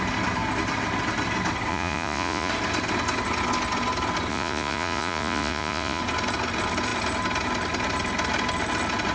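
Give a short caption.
Hydraulic vibratory pile driver running steadily, shaking a steel H-pile down into sandy ground: a loud, constant machine drone with steady high whining tones.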